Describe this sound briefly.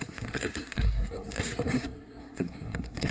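Plastic-wrapped cardboard parcels being handled.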